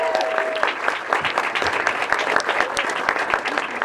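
Audience applauding: a room full of people clapping steadily.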